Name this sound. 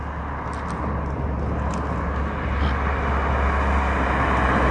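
car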